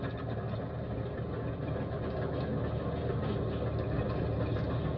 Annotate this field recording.
In a small wood inside the Karlsaue during the documenta 13. The sound of a hörspiel like multi channel sound installation by Janet Cardiff and George Bures Miller. Also to be heard photo clicks of visitors and a child crying. soundmap d - social ambiences, art places and topographic field recordings